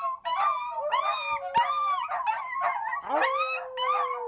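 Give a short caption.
Three dachshunds and a Scottish terrier howling in chorus: high, wavering howls and yips overlap throughout.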